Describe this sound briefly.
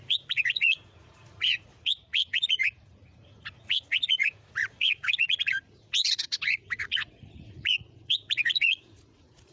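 Red-whiskered bulbul singing.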